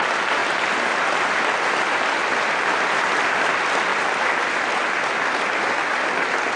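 Large lecture-hall audience applauding after a talk, steady sustained clapping.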